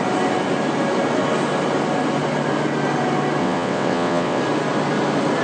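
Steady train noise on a Shinkansen station platform: an even, unchanging rumble and hiss with a faint low hum.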